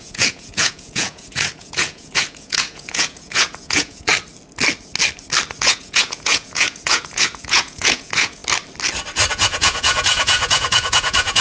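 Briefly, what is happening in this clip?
Hand-seasoning of raw chicken breasts on a steel tray.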